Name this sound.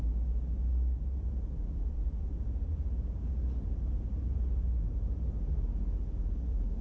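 rumble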